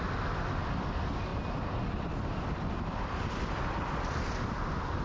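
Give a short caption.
Car driving along a highway: steady road noise from tyres, engine and wind.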